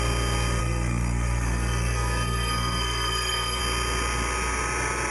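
Logo electric RC helicopter in fast flight, heard from the camera mounted on it: a steady drone of motor and rotor tones with a rush of wind noise, easing slightly in the second half.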